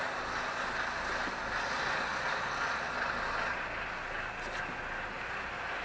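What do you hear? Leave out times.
Lorry's diesel engine running, heard from inside the cab as the truck is manoeuvred slowly, with a steady hiss over it.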